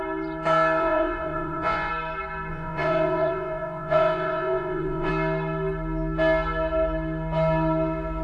troisvierges, church, bells
The church bells of Troisvierges. Here a recording of the 6pm bell play.
Troisvierges, Kirche, Glocken
Die Kirchenglocken von Troisvierges. Hier das Glockenspiel von 6 Uhr abends.
Troisvierges, église, cloches
Les cloches de l’église de Troisvierges. Voici l’enregistrement du carillon de 18h00.
Projekt - Klangraum Our - topographic field recordings, sound objects and social ambiences